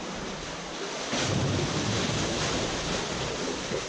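Sea water surging into a narrow rock trench on the shore, pushed in by the high tide. The rushing water swells suddenly about a second in, then slowly dies away.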